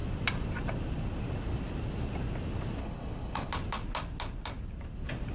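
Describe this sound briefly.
Metal clinks and taps as a cast cover is worked onto its dowel pins over the gears of an Atlas 7B shaper.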